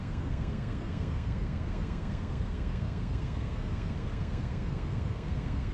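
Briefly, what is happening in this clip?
Mountain river running over low rapids: a steady rushing of water with a deep rumble underneath.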